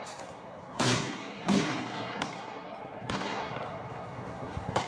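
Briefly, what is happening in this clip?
Mosin-Nagant 91/30 bolt-action rifle firing full-power 7.62x54R rounds.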